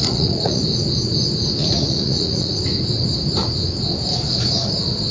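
Steady, faint, high-pitched insect trill in the background, typical of crickets.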